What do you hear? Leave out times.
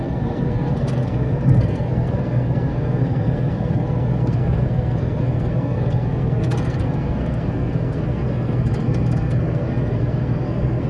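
Steady engine and tyre noise inside a moving vehicle's cabin, with a low hum underneath.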